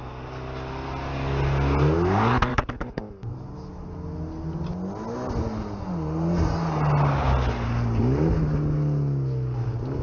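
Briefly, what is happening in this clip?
Mitsubishi Lancer Evolution X's turbocharged four-cylinder running through a MagnaFlow exhaust with a DC test pipe, revving up and down again and again as the car is driven on snow.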